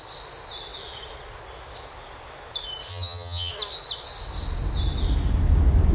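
Dusk nature ambience: a high, steady insect trill with birds whistling over it. About halfway through, a low rushing sound starts and swells steadily louder.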